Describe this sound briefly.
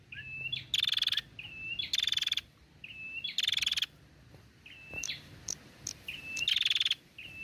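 Female prenjak singing over and over.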